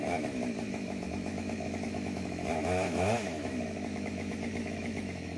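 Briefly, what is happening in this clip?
Chainsaw working on a dead tree, idling steadily and revved up several times.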